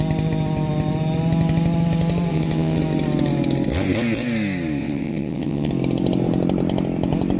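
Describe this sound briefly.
Neo-Tec clone of a Husqvarna 395 two-stroke chainsaw running.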